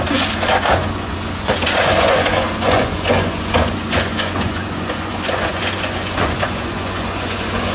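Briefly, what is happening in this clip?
Heavy earthmoving machine's engine running steadily under load.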